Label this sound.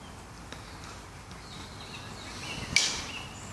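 forest ambience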